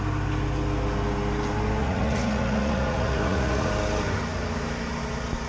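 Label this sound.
lawn equipment engine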